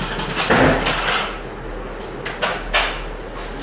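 A few short knocks and clicks, the loudest about a second in and another near the three-second mark, with a faint background hum between them.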